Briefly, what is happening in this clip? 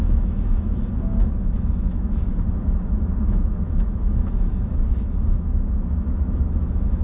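Steady low engine and road rumble heard from inside a vehicle's cab while driving along a town street.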